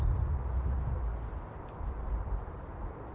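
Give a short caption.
A golf driver striking a ball off the tee.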